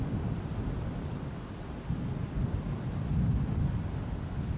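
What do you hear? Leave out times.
Rain and thunder: a steady rain-like hiss.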